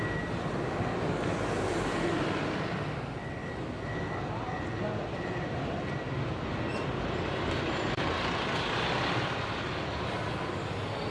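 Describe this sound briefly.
City street traffic noise.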